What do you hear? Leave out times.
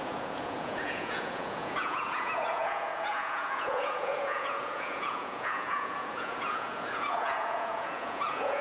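Dogs barking and yipping over and over, a continuous run of short, overlapping high calls.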